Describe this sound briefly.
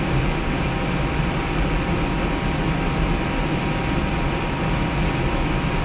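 Low-floor Flexity Outlook streetcar running along its track: a steady low rumble of wheels on rails with a faint steady electric whine.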